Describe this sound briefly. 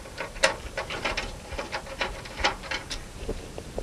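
Screw being undone from a PC case's rear expansion-slot cover.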